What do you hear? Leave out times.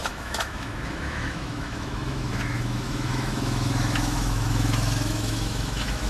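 Road traffic passing close by, mostly car engine and tyre noise.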